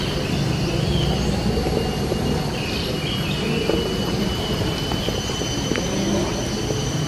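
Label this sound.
insect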